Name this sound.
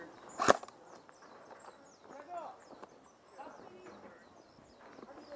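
airsoft gun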